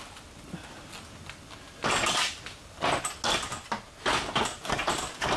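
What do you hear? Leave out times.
A garage door panel being handled and set into place: scattered knocks, clicks and clanks of the panel and its metal hardware.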